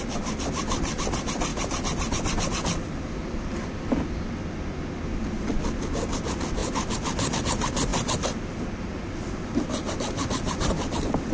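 Small hacksaw cutting through the plastic casing of a water-purifier filter cartridge in quick, regular strokes. The sawing comes in three spells with short pauses between.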